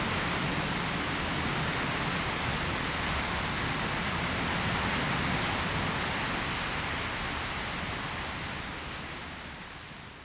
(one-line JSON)
{"title": "石朗, Lüdao Township - sound of the waves", "date": "2014-10-30 12:40:00", "description": "sound of the waves\nZoom H2n MS +XY", "latitude": "22.65", "longitude": "121.47", "altitude": "8", "timezone": "Asia/Taipei"}